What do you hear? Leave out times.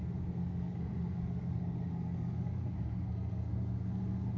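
1966 Chevrolet Corvette Sting Ray's V8 just after a cold start.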